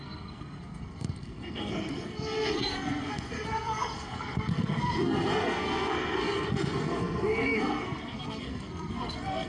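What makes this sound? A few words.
referee whistle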